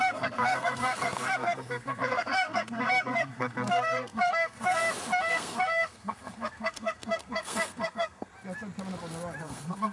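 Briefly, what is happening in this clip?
A flock of geese honking and clucking, many short calls overlapping, with a couple of brief lulls.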